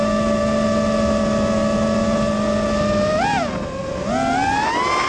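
FPV freestyle quadcopter's brushless motors whining at a steady pitch while cruising, with a quick throttle blip about three seconds in, then the whine climbing in pitch as the throttle is pushed up near the end.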